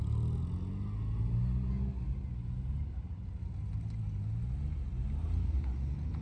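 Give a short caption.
Engines of small classic open-top sports cars, MG Midgets among them, running at low revs as they pull away one after another.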